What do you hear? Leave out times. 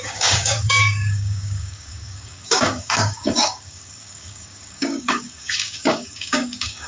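Metal utensil clinking and scraping against a kadhai while potato pakoras fry in oil. About a dozen irregular strikes.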